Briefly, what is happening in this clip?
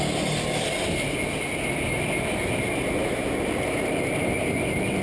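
Steady wind and road noise picked up by a handlebar-mounted camera on a bicycle riding along a city street, with passing car traffic.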